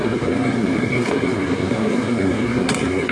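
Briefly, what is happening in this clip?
A steady droning hum runs throughout.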